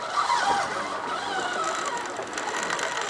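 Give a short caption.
Shimano Curado baitcasting reel working against a hooked king salmon, its gears and drag clicking as line is cranked in and pulled out under a tight drag.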